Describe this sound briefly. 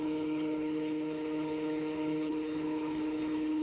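A Ridgid benchtop thickness planer's motor running with a steady high whine.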